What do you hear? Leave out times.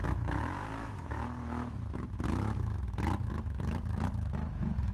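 Quad bike (ATV) engines revving over and over, the pitch rising and falling.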